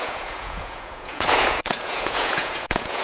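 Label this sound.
pistol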